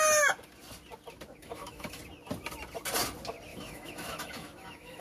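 A rooster's crow, its long held final note cutting off about half a second in, followed by faint clucking of hens and small clicks and knocks as a hand works inside a wire chicken cage.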